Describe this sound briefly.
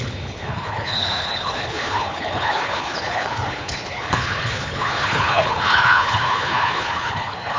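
Volleyball being played on a hardwood gym floor.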